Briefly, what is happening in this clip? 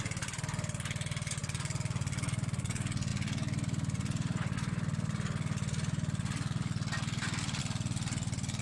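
Ruris 731K walk-behind tractor's 7.5 hp single-cylinder petrol engine running under load as it pulls a trailer loaded with branches.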